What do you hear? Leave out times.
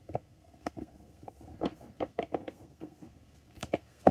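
Trading cards being handled and knocked against a tabletop, a series of sharp taps.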